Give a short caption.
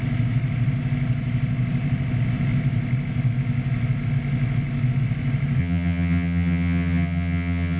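Light aircraft's engine and propeller droning steadily, heard inside the cockpit.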